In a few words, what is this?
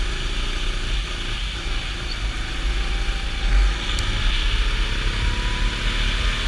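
go-kart engine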